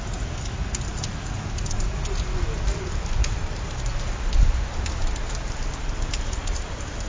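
Wet snow pattering on rooftops: many light, scattered ticks over a low rumble that swells briefly about halfway through.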